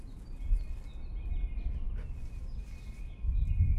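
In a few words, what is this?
bird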